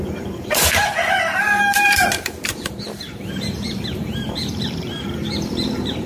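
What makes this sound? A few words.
air rifle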